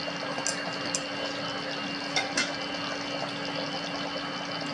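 Curry simmering in a kadhai on a gas stove: a steady bubbling hiss with a few small sharp pops, about a second in and around two and a half seconds in.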